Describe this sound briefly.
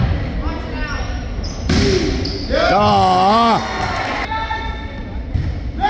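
Indoor volleyball rally in a gymnasium: the ball is struck and bounces on the wooden court, amid near-constant shouts and calls from players and spectators, echoing in the large hall.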